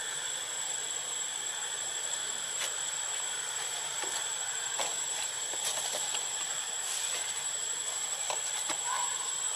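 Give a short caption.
Steady outdoor background hiss with a constant high-pitched whine running through it, and a few faint clicks.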